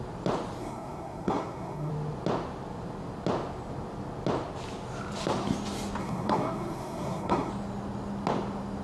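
Polarity test track playing through the motorcycle's Hertz audio speakers: sharp pops, one a second, nine in all. The pops are the test pulses that a handheld polarity checker reads to tell whether each speaker is wired in phase.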